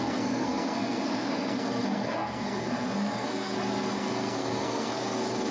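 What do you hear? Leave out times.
O scale model trains running on the layout: a steady whirr of electric motors and wheels on the rails.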